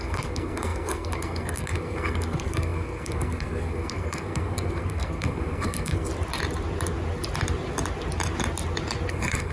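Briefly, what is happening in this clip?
Miniature Pinscher puppy gnawing on a plastic spoon: faint, irregular clicks and scrapes of teeth on plastic.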